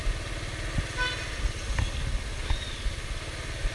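Honda Biz motorcycle being ridden, its small engine running under a low rumble of wind on the microphone. There is a short horn toot about a second in.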